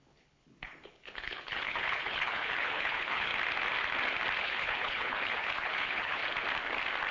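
Audience applauding: the clapping starts suddenly about half a second in, quickly swells, and then holds steady.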